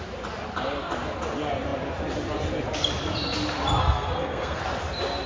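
Table tennis ball clicking off bats and table, with indistinct voices in the background.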